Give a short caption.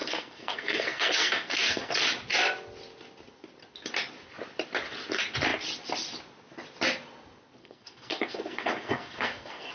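Paper envelope being torn open and its contents pulled out: repeated bursts of tearing and rustling paper, in three clusters with short pauses between.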